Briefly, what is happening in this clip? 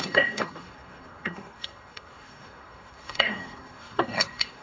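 Hand wrench clicking and clinking against the metal fittings and bolts of a car's rear brake caliper as it is removed, in scattered clusters of sharp clicks.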